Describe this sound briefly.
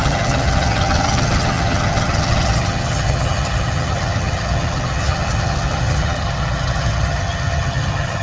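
Diesel engines of two farm tractors, a New Holland TS6.140 with a six-cylinder engine and a small Tafe 45DI, running together with a steady deep rumble as they work to move a loaded sugarcane trailer.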